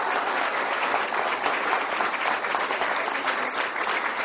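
An audience applauding: steady, dense clapping.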